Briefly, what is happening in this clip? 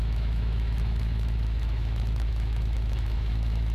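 Military truck driving across open desert.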